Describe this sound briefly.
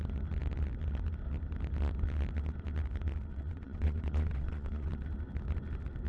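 Wind buffeting the microphone of a camera on a moving bicycle, a steady low rumble with road noise.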